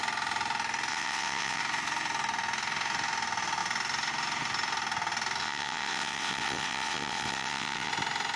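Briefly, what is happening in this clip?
Small engine of a mini excavator running steadily while its hydraulic arm digs soil. A few short clunks of the arm and bucket stand out.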